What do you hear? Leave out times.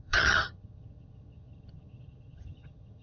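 A woman crying: four short, sharp sobbing breaths through the hand over her mouth, with quiet between them.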